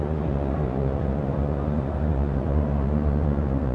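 Steady low rumble of exhibition-hall background noise, with no distinct events in it.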